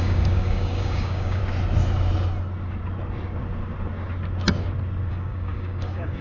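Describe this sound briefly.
A steady low engine hum runs throughout.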